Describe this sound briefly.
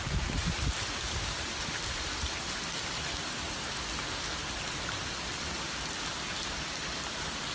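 Heavy typhoon rain falling steadily.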